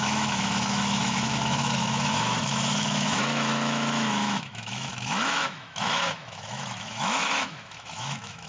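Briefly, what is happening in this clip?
Monster truck engine revving hard under heavy throttle, its pitch swinging up and down again and again as the truck is driven on grass.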